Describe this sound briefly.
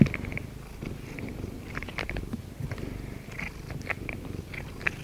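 Domestic cat purring steadily close to the microphone.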